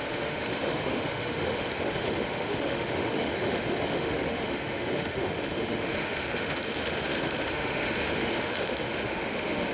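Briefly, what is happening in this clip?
Buell 1125R sport bike's V-twin engine running at road speed under steady wind rush and road noise on the microphone.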